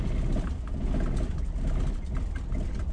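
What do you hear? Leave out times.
Inside the cabin of a Dodge Raider driving under the power of its rebuilt Mitsubishi 4D55 four-cylinder turbo-diesel, with a steady low engine drone.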